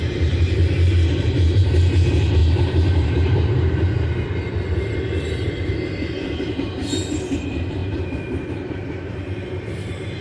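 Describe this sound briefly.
BNSF double-stack container train rolling past: a steady low rumble of the loaded well cars' wheels on the rail, with a faint thin wheel squeal. A few brief clanks come along the way.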